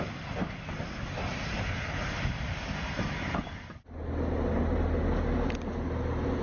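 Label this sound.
steam locomotive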